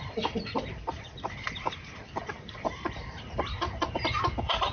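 Bantam chickens clucking in a loose, uneven string of short calls, growing louder and busier near the end.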